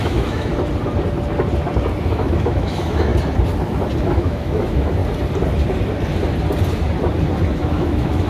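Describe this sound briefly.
Escalator running: a steady, loud rumble with a rattle of the moving steps, heard while riding on it.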